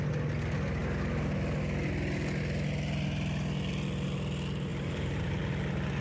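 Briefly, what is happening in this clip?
Sherman tanks driving past one after another, their nine-cylinder radial engines running steadily and loudly.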